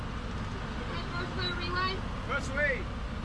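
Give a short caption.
Diesel engine of a semi-truck idling steadily, heard from inside the cab.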